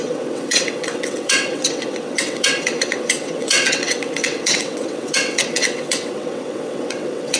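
A 17 mm spanner clinking against a nut as it is worked round: a string of irregular, sharp metal clinks over a steady hum.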